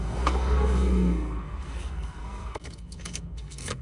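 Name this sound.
car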